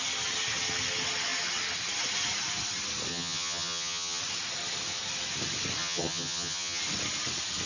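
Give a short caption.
Handheld 300 W pulsed laser cleaner working on rusty metal: a steady, high-pitched crackle as the beam ablates the rust.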